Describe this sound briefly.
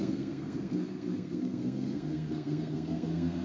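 Nissan SR20DET turbocharged four-cylinder running in a BMW E30.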